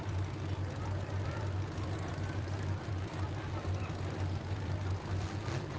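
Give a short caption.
Several V8 demolition derby cars idling together, a steady low rumble.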